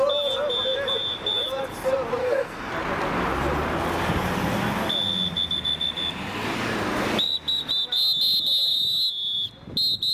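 Whistles blown in long, steady, shrill blasts by a protesting crowd, over the crowd's voices and shouting. A long blast early on and a short one in the middle, then near-constant whistling from about two-thirds of the way through.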